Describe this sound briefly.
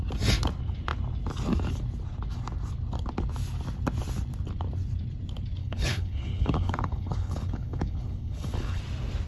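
Small clicks and rubbing of fingers handling and posing a plastic action figure, over a steady low hum.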